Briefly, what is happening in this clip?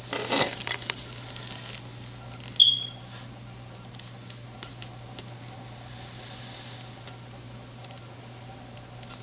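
Handling noise.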